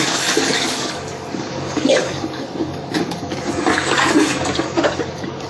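Water pouring into a plastic water-purifier storage tank and sloshing and splashing as a hand scrubs around inside it, with the pouring loudest at first and irregular splashes after.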